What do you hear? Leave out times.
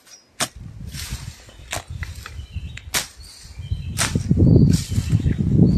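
Machete strokes chopping through dry bracken fern and brush.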